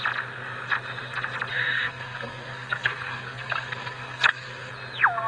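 Hiss and crackling static from an RBM-1 military valve radio receiver being tuned across the band, with a brief steady whistle about one and a half seconds in. Near the end a whistle glides sharply down in pitch and holds as a steady tone, with fainter warbling signals above it. A low steady hum runs underneath throughout.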